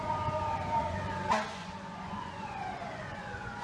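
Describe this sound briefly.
FDNY fire engine's siren wailing in street traffic.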